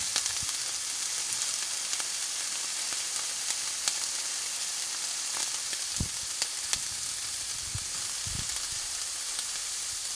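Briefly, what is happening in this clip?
Steady crackling hiss, strongest in the highs and dotted with scattered clicks and pops, with a few soft low thumps.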